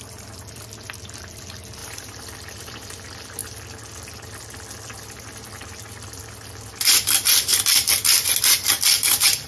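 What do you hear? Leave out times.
Meat sauce simmering in a frying pan with faint bubbling.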